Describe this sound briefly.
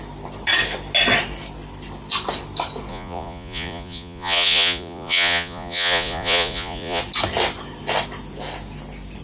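Close-miked mouth sounds of someone chewing a mouthful of spicy papaya salad with chicken feet.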